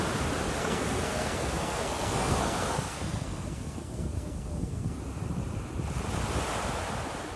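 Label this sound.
ocean waves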